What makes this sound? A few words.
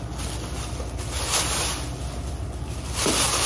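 plastic bag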